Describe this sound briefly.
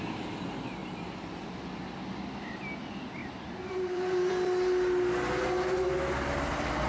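Convoy of fire trucks driving past, diesel engines running under steady road and tyre noise.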